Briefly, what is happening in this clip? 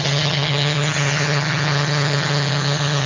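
International Harvester 986 tractor's diesel engine at full throttle, pulling a weight-transfer sled: a steady, heavy engine note under load.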